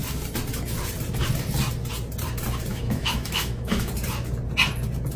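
Small chihuahua panting in quick, uneven breaths.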